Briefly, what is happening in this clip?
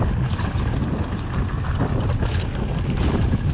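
Wind buffeting an action-camera microphone on a moving mountain bike, over the rumble of tyres and a steady rattle of knocks from the bike on rough, rocky trail.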